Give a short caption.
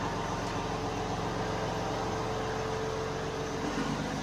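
Fishing boat's engine running steadily under way.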